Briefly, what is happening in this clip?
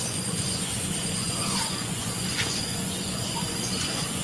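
Outdoor insect chorus: a steady high trill.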